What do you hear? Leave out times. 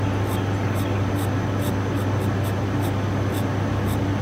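Graphite drawing pencil making short, light strokes on sketchbook paper: a quick, irregular series of faint scratches, over a steady low hum.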